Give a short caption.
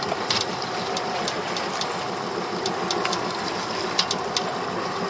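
A boat's engine running steadily at idle.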